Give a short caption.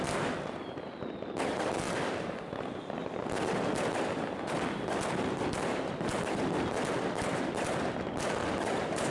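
Herlat Kracherblitz fireworks going off in a dense, unbroken barrage of shots, bangs and crackling bursts.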